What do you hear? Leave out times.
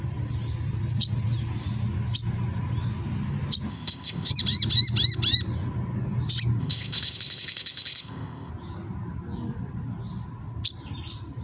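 Sogon songbird singing in its cage: sharp high chirps broken by fast trilling runs.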